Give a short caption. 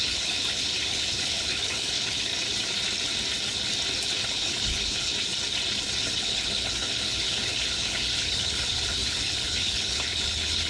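Chicken sizzling steadily in hot oil in an enameled cast iron Dutch oven, with faint scattered crackles.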